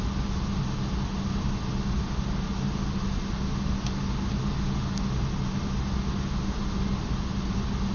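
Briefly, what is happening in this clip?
Steady low hum.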